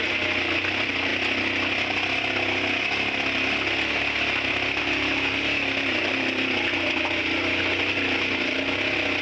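Motorcycle engine running steadily at low speed while being ridden.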